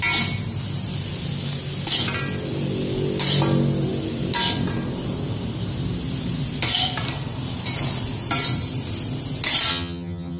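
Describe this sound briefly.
Metal spatula scraping and knocking against a metal wok as green capsicum and onion rings are stir-fried, over a steady sizzle.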